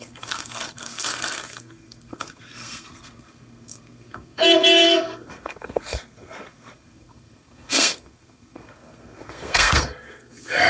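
A short, steady, buzzy tone lasting about half a second, about four and a half seconds in, then a knock and a loud thump from the phone being picked up and moved, the thump being the loudest sound.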